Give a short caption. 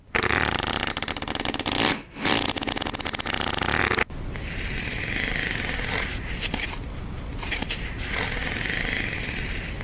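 A deck of playing cards being shuffled and riffled by hand.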